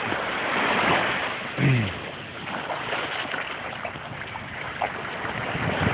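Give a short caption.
Small waves breaking and washing up a sandy beach.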